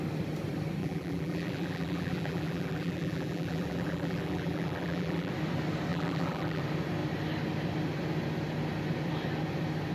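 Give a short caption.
City bus engine idling steadily while the bus stands still, heard from inside the passenger cabin as a low, even hum.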